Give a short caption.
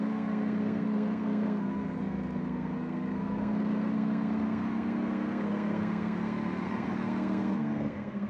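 Stock car engine racing flat out, heard on board, the revs rising and falling as the throttle is lifted and reapplied for the turns.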